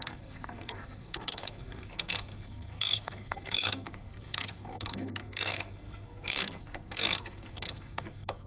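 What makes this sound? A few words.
ratchet wrench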